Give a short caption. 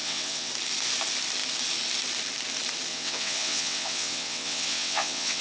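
Fried rice with egg sizzling steadily in a frying pan over a portable gas-canister burner. Chopsticks click and scrape against the pan as the food is stirred.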